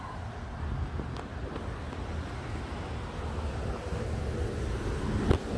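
Steady outdoor background noise with a low rumble, like road traffic, and a faint knock near the end.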